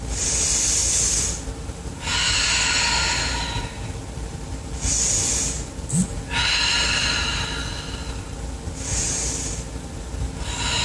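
A woman breathing deeply and audibly, about three slow breaths in and out, each breath a soft hiss of air.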